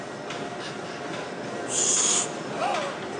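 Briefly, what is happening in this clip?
A weightlifter's forceful breaths through the mouth during barbell bench press reps: three hissing exhales.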